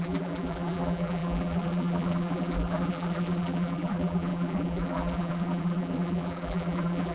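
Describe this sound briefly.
Small engine of a motorized railcart running steadily while the cart rolls along the rails.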